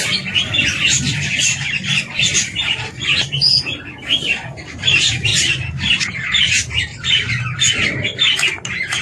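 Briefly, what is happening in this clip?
Many small birds chirping and twittering continuously in a dense, overlapping chorus of short calls.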